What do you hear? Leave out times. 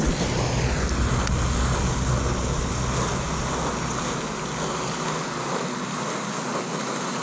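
Outdoor ambience of wind on the microphone, a steady hiss.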